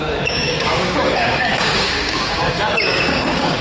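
Badminton rally: a few sharp racket-on-shuttlecock hits spaced about a second apart, with short squeaks of court shoes on the floor. Voices murmur underneath.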